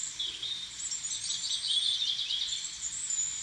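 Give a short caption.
Small birds chirping and twittering.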